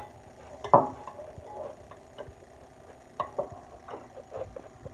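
A spoon clicking and scraping against a bowl as pot pie is scooped up: scattered small clicks, with one louder knock about a second in.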